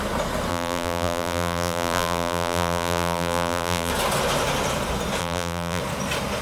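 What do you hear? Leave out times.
Komatsu D65P crawler bulldozer's diesel engine running under load while it spreads rock.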